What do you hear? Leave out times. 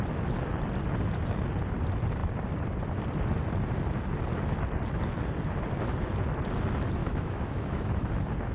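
Steady low rumble of wind buffeting the microphone, mixed with road and tyre noise from a car driving along a multi-lane road.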